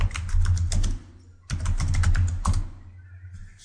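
Keystrokes on a computer keyboard: rapid clicks in two quick bursts of about a second each with a short pause between, typing a short command line and pressing Enter; the typing stops about three seconds in.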